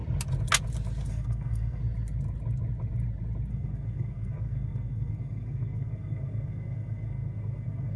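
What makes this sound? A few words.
diesel engine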